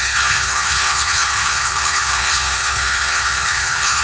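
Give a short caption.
Electric hair clippers running steadily, shaving the side of a head.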